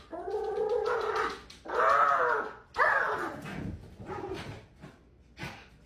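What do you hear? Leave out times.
Small white dog giving a series of drawn-out whining barks that bend up and down in pitch, about five in all, with paws clicking and scratching against a glass door between them.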